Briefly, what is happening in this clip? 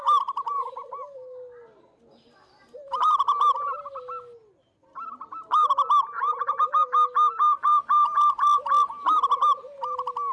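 Zebra doves (local perkutut) singing in repeated cooing phrases.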